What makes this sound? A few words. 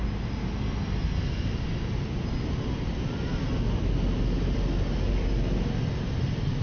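background noise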